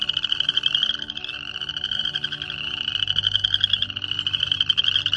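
A chorus of frogs calling from shallow water in early spring: many overlapping high, rapid trills.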